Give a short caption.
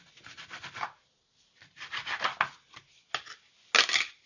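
Hands working bread dough on a wooden cutting board: dividing, pressing and shaping the dough, with scattered soft taps and knocks on the board and rubbing of hands on dough. The handling gets busier and louder in the later part.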